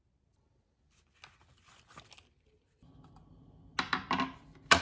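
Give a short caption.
Kitchen handling sounds.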